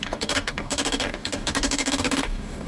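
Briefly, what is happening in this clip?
A chisel is struck again and again, chopping out waste from a notch in a wooden block.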